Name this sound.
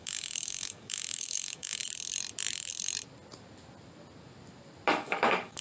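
hinge finial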